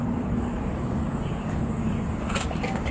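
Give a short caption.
Foil ration pouch crinkling.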